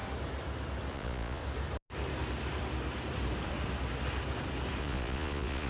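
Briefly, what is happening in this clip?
Heavy wind buffeting a phone microphone over the steady rush of a boat moving across open water, with a deep low rumble throughout.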